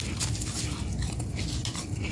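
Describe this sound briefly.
Chewing and crunching freezer frost and ice close to the microphone: a dense, irregular run of crisp crunches.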